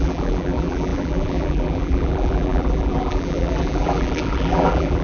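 Steady background hum and hiss with a constant low tone, and a few faint clicks about two and a half seconds in.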